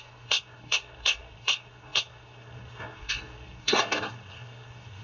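Kitchen utensil tapping against cookware: seven quick, evenly spaced sharp taps in the first two seconds, then a single tap and a brief clatter of dishes about four seconds in.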